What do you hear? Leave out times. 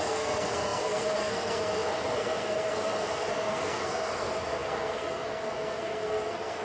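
JR East E926 'East-i' Shinkansen inspection train running by and pulling away: a steady rush of running noise with a steady droning tone in it, fading slowly as the train recedes.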